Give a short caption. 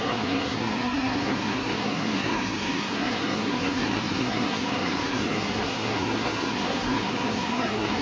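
Truck diesel engine pulling steadily in low gear up a climb, heard from inside the cab as a continuous drone with road noise.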